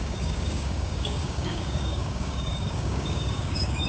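Road traffic noise dominated by a bus engine running close by, a steady low rumble, with faint short high-pitched tones over it.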